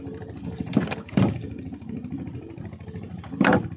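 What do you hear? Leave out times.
Three sharp knocks inside a small boat as a fish and hand line are handled.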